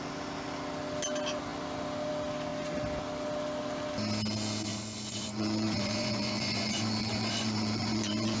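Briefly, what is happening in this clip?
Turning tool cutting the spinning madrone bottom of a wood-and-resin bowl on a wood lathe, a scraping cut over the steady hum of the lathe.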